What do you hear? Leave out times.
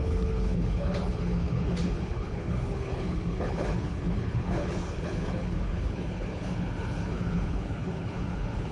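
Korean-built Cairo Metro Line 1 train heard from inside the car while it runs. There is a steady low rumble from the wheels and track, and a thin electric motor whine over it that slowly slides down in pitch. A few short clicks and knocks come from the car.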